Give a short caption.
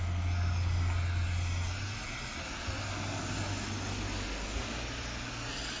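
Traffic on a rain-wet street: tyres hissing on wet asphalt as vehicles pass, over a low rumble.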